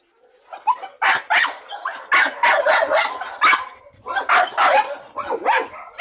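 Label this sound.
dog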